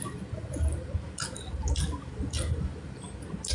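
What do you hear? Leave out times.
A person chewing a pastry with lips closed.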